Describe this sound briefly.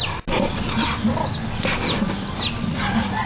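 Large kitchen knife chopping through roasted pork onto a wooden cutting board in irregular sharp strokes, the loudest sounds.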